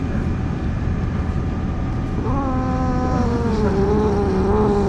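Domestic cat growling in a bad mood: a long, low, drawn-out growl starts about halfway through, sags slightly in pitch and is still going at the end, an annoyed warning.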